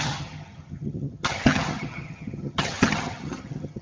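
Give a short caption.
Fireworks display.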